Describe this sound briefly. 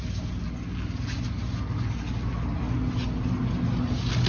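Paper towel rubbing over metal hand-mixer beaters as gloss base is wiped off them.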